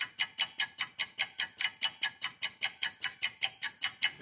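Rapid, even mechanical ticking, about five to six sharp clicks a second, that stops abruptly near the end.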